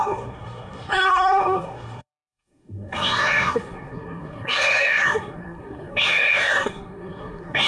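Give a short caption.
A domestic cat meowing over and over.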